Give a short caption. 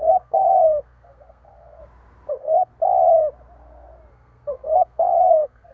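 Spotted dove giving its stuttering coo over and over.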